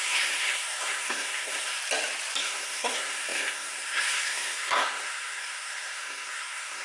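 Pork belly pieces sizzling in a steel wok in their palm-sugar and soy glaze while a metal spatula stirs and scrapes them, with a few sharp clanks of the spatula on the wok, the loudest about four and a half seconds in. After that the sizzle goes on softer and steady.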